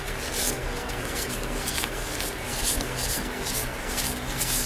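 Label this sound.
banknotes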